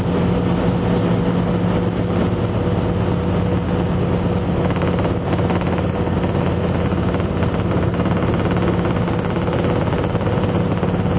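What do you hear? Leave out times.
Robinson R22 helicopter's piston engine and rotor running steadily in flight, heard from inside the cockpit: a loud, even drone of several held tones.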